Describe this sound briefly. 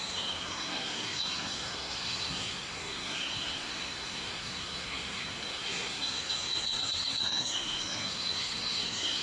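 Small songbirds singing in quick high trills and chirps, in two spells, over wind noise.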